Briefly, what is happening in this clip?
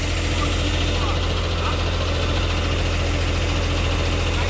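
Truck diesel engine running steadily, a low even drone, as it drives the hydraulics of a truck-mounted Munck knuckle-boom crane lowering a precast concrete pillar.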